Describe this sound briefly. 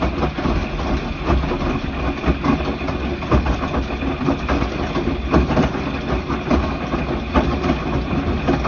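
Gorenje WNEI front-loading washing machine tumbling its drum in the main wash of a 90 °C cotton cycle.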